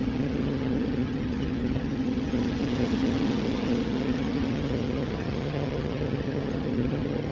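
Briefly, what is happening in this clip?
Ship's bilge well being pumped out through the bilge suction: water rushing and swirling down into the suction, over a steady machinery hum with a constant low tone.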